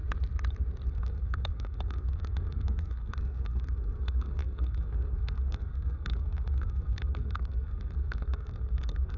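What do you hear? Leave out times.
Heavy rain, with many sharp drop hits close to the microphone over a steady deep rumble.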